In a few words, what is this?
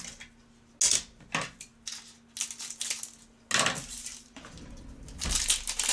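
foil wrapper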